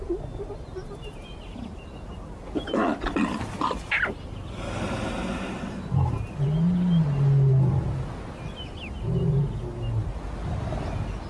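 Lionesses snarling in a few sharp outbursts about three to four seconds in, then low, drawn-out growls, as they attack a young lion cub.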